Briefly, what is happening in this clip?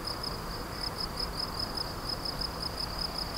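An insect trilling.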